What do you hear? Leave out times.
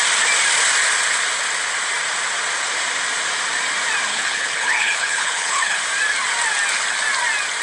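Sea waves washing onto a sandy beach.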